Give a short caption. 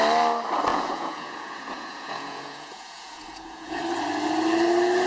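A run of supercars accelerating hard, including a Lamborghini Huracán's V10 and a Jaguar F-Type. Each engine revs up with a rising pitch that drops back at every gear change and climbs again.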